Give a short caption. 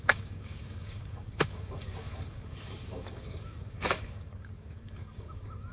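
A knife chopping through Napier grass stalks.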